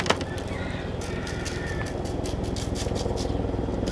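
Light taps and rattles from a shaker of dry barbecue rub and a gloved hand patting the rub onto raw pork ribs in a foil pan. The loudest taps come right at the start, over a steady low rumble, and a bird chirps faintly in the background.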